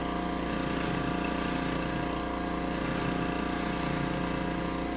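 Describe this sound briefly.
Pressure washer running steadily under load, driving a 16.5-inch stainless steel surface cleaner whose spinning jets spray the concrete driveway. The machine tone is loud and does not change.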